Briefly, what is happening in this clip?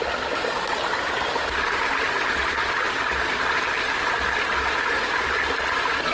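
Shallow rocky stream running steadily, an even rush of water with a couple of faint knocks.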